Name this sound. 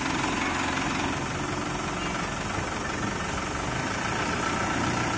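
truck engine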